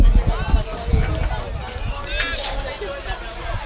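A soccer goal kick: a single sharp thud of boot on ball just after the start, followed by a lighter knock, over faint voices from players and spectators.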